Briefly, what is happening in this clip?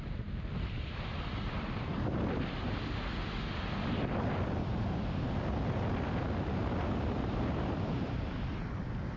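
Wind buffeting the microphone on a moving motorcycle, with the motorcycle's engine running as a steady low rumble underneath.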